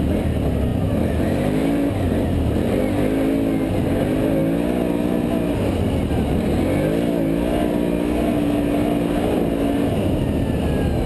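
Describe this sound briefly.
Can-Am Renegade ATV engine under way, its pitch rising and falling over and over as the throttle is worked.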